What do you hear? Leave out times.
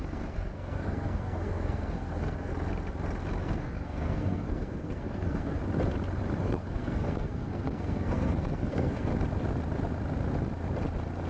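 BMW R1150GS sidecar rig's boxer-twin engine running steadily while riding on a gravel road, with wind noise on the microphone and tyre noise from the gravel.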